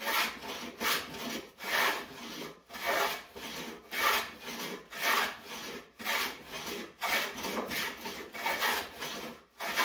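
Stanley No. 3 (Type 8) hand plane shaving the narrow edge of an old door-jamb board, in a steady run of repeated planing strokes, about three every two seconds.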